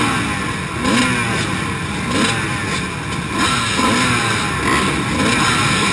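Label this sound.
dirt bike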